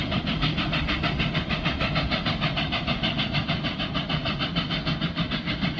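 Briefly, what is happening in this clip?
NSW 59 class 2-8-2 steam locomotive 5917 working a train, its running heard as a loud, rapid, regular beat.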